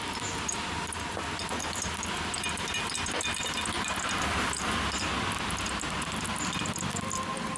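Cooking oil poured from a small steel cup into an aluminium kadai, followed by scattered light clinks and ticks of a steel spoon and cups on a steel plate.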